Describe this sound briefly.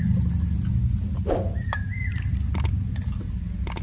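Raw chicken pieces being washed by hand in a steel bowl of water: splashing, sloshing and handling clicks.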